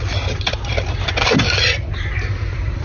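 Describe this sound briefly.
A knife blade scraping and prying a naan off the metal face of a tawa, in irregular rasping strokes.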